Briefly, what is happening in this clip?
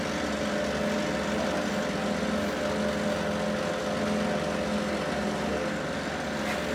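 Wood lathe running steadily with a mallet handle spinning between centres while a rag buffs wax onto it: an unbroken motor hum with a clear steady tone.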